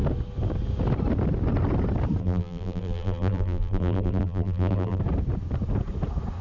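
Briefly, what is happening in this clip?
Yamaha Tracer 900's inline three-cylinder engine running under way, its pitch rising and falling with the throttle through the bends, with wind buffeting the microphone.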